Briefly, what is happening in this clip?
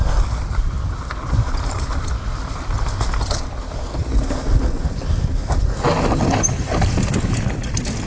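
Mountain bike descending a dirt forest trail, heard from a camera mounted on the rider: steady tyre and wind rush with the bike rattling, and several hard knocks as it hits bumps and roots.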